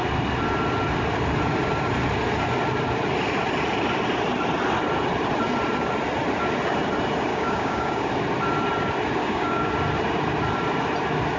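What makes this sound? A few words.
backup alarm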